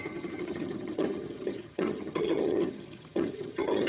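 Metal slotted spoon stirring and scraping onions, garlic, ginger and green chillies frying in ghee in an aluminium pot, with sizzling throughout and a few sharp clinks of the spoon against the pot.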